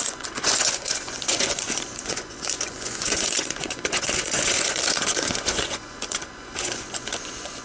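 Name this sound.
plastic bag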